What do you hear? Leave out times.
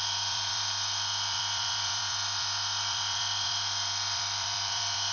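Electric motor of an oil friction-test rig running steadily, turning a steel part against a test sample pressed on it by a 1 kg lever load in engine oil: a constant hum with a steady high whine.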